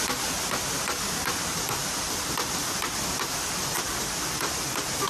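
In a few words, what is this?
chopping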